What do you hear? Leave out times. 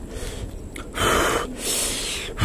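Noodles slurped off chopsticks in several short sucking rushes, with a few light clicks of chopsticks on the metal wok.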